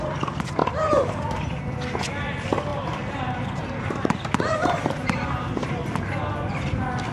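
Tennis balls bouncing on a hard court and being struck by a racket: irregular sharp knocks, with voices faintly in the background.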